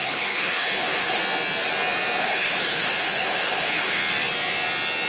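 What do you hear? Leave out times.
Corded electric hair clippers running with a steady buzz as they cut through hair.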